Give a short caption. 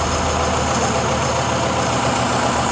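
Four-cylinder carbureted gasoline engine running steadily at idle on glow plugs fitted in place of its spark plugs. It fires by hot-bulb-style ignition, the plugs kept red hot by the combustion.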